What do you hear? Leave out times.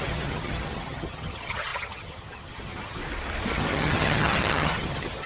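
Ocean surf.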